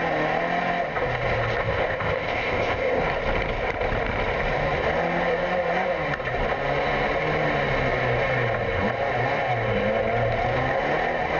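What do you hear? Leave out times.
Rallycross car's engine heard from inside the cockpit at racing speed, its revs repeatedly climbing and dropping.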